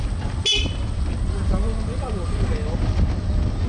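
Steady low rumble of wind and road noise on an open sightseeing cart as it drives along, with a short, high horn toot just under a second in. Faint voices follow.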